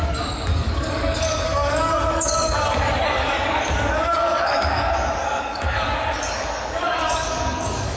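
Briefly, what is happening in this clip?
Basketball dribbled on a hardwood gym floor during game play, with players, coaches and spectators calling and talking. Everything echoes in the large gym.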